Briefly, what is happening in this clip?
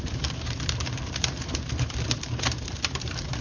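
Wood fire burning in a fireplace, crackling faintly with many small irregular pops and snaps over a steady low hum.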